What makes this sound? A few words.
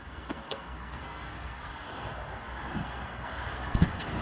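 spray paint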